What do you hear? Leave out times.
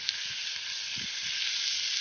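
Chopped tomatoes and sliced meat sizzling in two cast-iron skillets over campfire embers: a steady high hiss with scattered sharp crackles, and a wooden spoon stirring in the pan.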